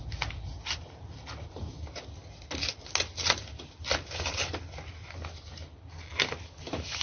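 Thin plastic wrapping being picked at and torn open by hand: a string of short crackles and rustles, loudest about three seconds in and again about seven seconds in.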